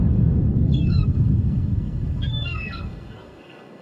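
A deep boom from a logo sting dies away over about three seconds. Two short, chirping bird calls sound over it, about one second and two and a half seconds in.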